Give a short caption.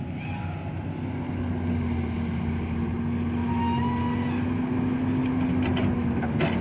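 Caterpillar hydraulic excavator's diesel engine running steadily, its hum fading and returning as the arm and bucket work under changing load. A couple of sharp knocks come through.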